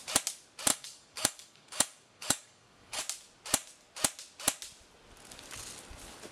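Airsoft gun firing single shots, each a sharp crack, about two a second, a dozen in all, stopping about four and a half seconds in. After that, rustling of footsteps through ferns and undergrowth.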